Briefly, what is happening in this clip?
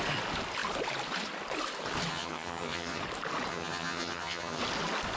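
Sea water lapping and splashing against a kayak hull on choppy water, in irregular small splashes, with wind on the microphone.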